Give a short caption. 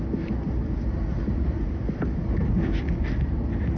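Running noise inside a JR 233 series electric commuter train in motion: a steady low rumble of wheels on rail.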